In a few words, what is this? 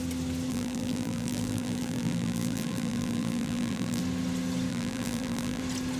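hiss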